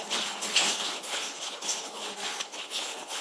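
A ballpoint pen scratching on paper on a wooden table in short, irregular strokes, after a brief louder sound right at the start.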